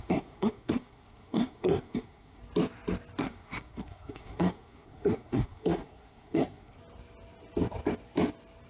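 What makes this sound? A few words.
tapping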